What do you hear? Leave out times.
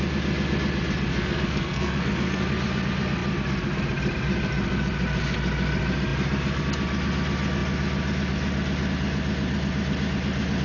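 Floatplane engine and propeller heard from inside the cabin, a steady drone while the plane taxis on the water.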